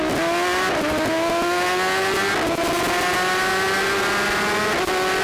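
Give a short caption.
Onboard sound of a racing superbike at speed, its BMW S1000RR inline-four engine note climbing in steps through quick upshifts over heavy wind rush.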